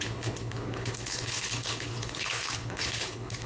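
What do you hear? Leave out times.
Packet of paper die cuts in a plastic sleeve being handled and opened: a quick, irregular run of crinkles, clicks and rustles.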